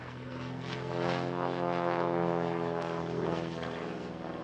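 Great Lakes biplane's piston engine and propeller droning through an aerobatic pass. It swells to its loudest about one and a half seconds in, then eases off.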